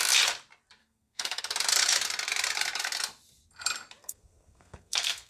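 Steel timing chain of a Mercedes OM646 diesel engine, just broken open, its links clinking and rattling as it is handled. There is a short clink, then a longer rattle of about two seconds, then two more brief clinks.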